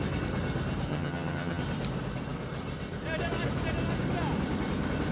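Motorboat engine running steadily with a rhythmic low chug, heard from on board, starting suddenly at the beginning. Faint voices come through it about halfway.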